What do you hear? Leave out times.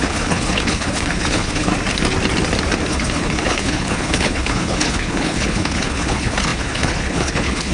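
Steady rain on a window pane: scattered drops ticking on the glass over a low, steady rumble of the downpour.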